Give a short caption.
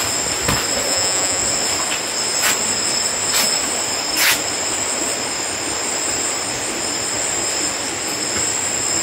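Steady, high-pitched insect chorus holding two constant tones, with a few brief sharp sounds over it.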